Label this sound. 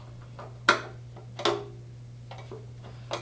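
sheet metal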